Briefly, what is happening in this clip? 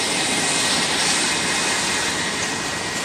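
Loud, steady jet airliner engine noise.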